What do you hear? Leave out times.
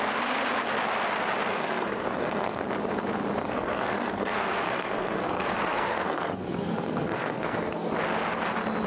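Motors and propellers of an FPV model aircraft, picked up by its onboard camera, under a heavy rush of wind on the microphone.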